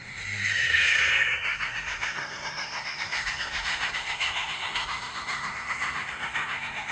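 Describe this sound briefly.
Sound-equipped N scale model of a USRA 4-8-2 Mountain steam locomotive passing close by with its freight cars. The locomotive's sound decoder gives a steady, rhythmic steam chuffing, mixed with the running noise of the wheels on the track.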